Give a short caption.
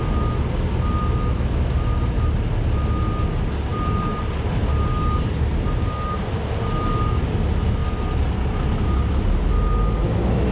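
Heavy truck engine running steadily with a low rumble.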